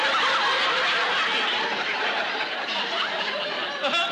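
Studio audience laughing: one long wave of laughter that slowly dies down.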